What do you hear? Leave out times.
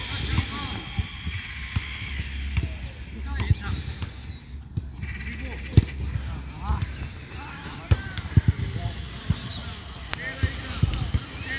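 Outdoor ambience.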